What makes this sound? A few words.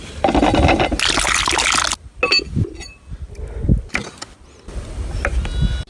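food preparation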